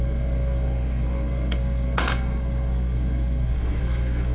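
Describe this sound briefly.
Steady low electrical hum of room and recording noise.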